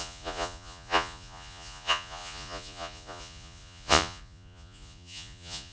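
Foil trading-card pack being handled and torn open, the wrapper crinkling with sharp crackles, and a single thump about three and a half seconds in.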